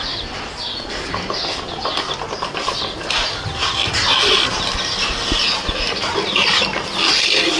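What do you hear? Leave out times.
Plastic toy dump truck rolling across a tiled floor, its wheels and body rattling with irregular clicks and knocks under the load of parrot chicks.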